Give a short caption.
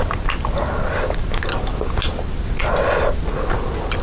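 A person biting and chewing mutton curry eaten by hand, pulling meat off the bone: irregular wet smacks and clicks of chewing.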